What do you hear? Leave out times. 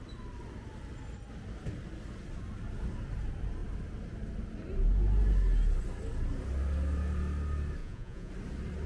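Street traffic.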